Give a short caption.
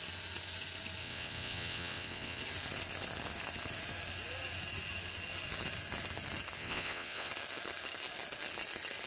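Big-game lever-drag reel's drag whining steadily and high as a hooked bluefin tuna pulls line off the reel.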